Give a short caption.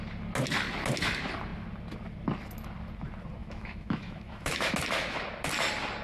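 Gunshots in quick strings from a competitor working through a 3-gun stage, opening with an AR-style rifle.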